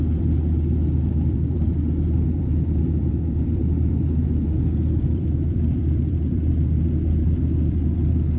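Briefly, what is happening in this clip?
Steady low rumble inside the cabin of a Boeing 737-800 in flight: the noise of its CFM56 turbofan engines and the airflow over the fuselage, heard from a window seat by the wing.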